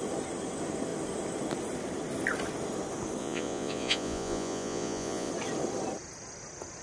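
Steady rushing roar of a gas burner on a small LPG cylinder heating a pan, with a few light clicks and knocks; the roar drops sharply to a quieter hiss about six seconds in.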